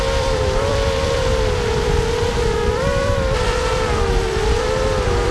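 FPV racing quadcopter's brushless motors and propellers whining, heard from the onboard camera, the pitch wavering up and down as the throttle changes, over a steady low rumble of wind.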